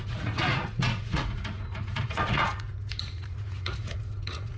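Handling noise as a LiPo battery pack with trailing leads is pulled out of a metal tray: a few knocks and rustles in the first three seconds, then light ticks, over a steady low hum.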